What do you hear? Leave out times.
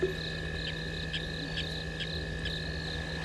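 Night chorus of crickets and other insects: a fast pulsing trill high up over a steady high whine, with a low steady hum beneath.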